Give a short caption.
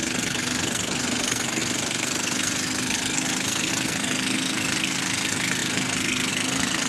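Motor of a rabeta long-tail river canoe running steadily under way, a constant loud drone.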